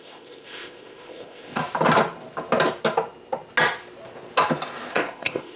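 A KitchenAid stand mixer's stainless steel bowl and paddle being taken off the machine: a string of separate metal clanks and clicks, starting about two seconds in.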